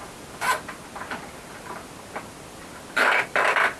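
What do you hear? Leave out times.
Scattered clicks and short scraping rustles of plastic being handled as a headlight is fitted into the plastic front fairing of a 70cc children's quad bike.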